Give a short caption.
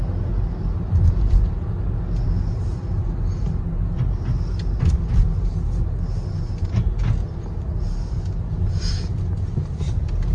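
Motor vehicle running, a steady low rumble of engine and road noise.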